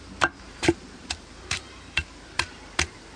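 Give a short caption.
Wooden pestle pounding ginger and red chilli in a stone mortar.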